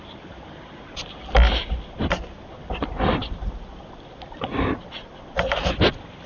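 A black bear nosing and rubbing its fur against a trail camera: irregular bumps and scrapes on the camera body. The loudest is a thump just under one and a half seconds in, and a quick cluster follows about five and a half seconds in.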